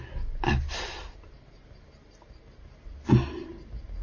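A person's breath and throat sounds: a sigh-like exhale about a second in, then a short, sudden throaty sound a little after three seconds, with faint room tone between.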